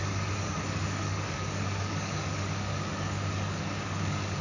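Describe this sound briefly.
Steady mechanical hum with a constant low tone and a fainter high tone over an even hiss.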